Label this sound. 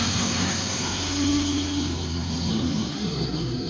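snow thrower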